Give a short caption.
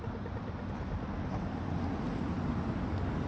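Road traffic.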